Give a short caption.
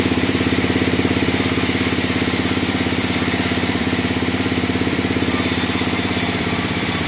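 Log band sawmill running: a loud, steady machine hum from the drive.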